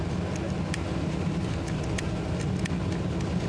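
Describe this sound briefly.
Inside a moving AKSM 84300M trolleybus: a steady low running rumble of the vehicle and its tyres on the road.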